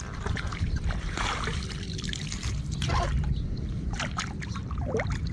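Swamp water splashing and trickling as a fish is handled in a hand landing net at the surface and the wet net is lifted out dripping, with a scatter of sharp little splashes and clicks.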